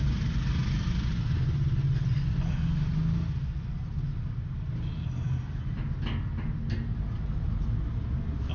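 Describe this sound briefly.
Steady low hum of a motor vehicle engine running.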